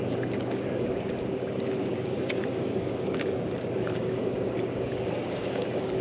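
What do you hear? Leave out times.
MotorGuide Xi3 electric trolling motor on a kayak humming steadily, with water slapping around the hull.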